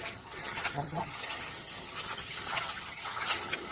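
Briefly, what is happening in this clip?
A steady, high-pitched chorus of insects runs throughout. Over it come scattered knocks and clatters of wooden pieces being picked up from a woodpile.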